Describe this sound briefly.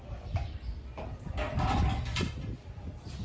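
Plastic containers being handled on a tabletop.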